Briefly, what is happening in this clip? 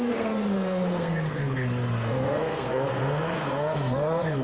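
Classic Ford Escort Mk2 driven hard through a cone slalom, its engine revving up and falling back again and again as it is worked between the cones, with some tyre squeal.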